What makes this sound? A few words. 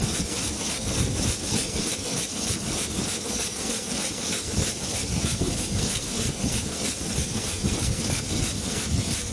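steam engine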